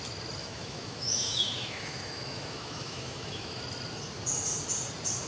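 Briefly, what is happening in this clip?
Outdoor ambience of insects trilling steadily at a high pitch.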